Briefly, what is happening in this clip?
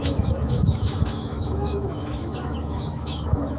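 Small birds chirping repeatedly in the background, with a few light clinks and scrapes of a small metal spoon against miniature ceramic cups and a bowl.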